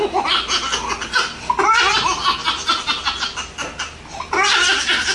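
People laughing hard in rapid repeated bursts, breaking off briefly about four seconds in and then picking up again.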